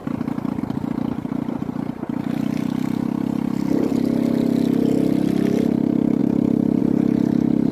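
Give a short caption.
A vehicle's engine running while driving along a road, with road and wind noise.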